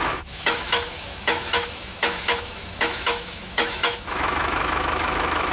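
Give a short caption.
Tractor diesel engine running steadily.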